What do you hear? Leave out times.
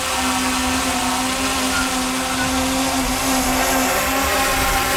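Steady hum of an RC VTOL aircraft's electric motors and propellers while it hovers, holding one pitch throughout, with wind buffeting the microphone.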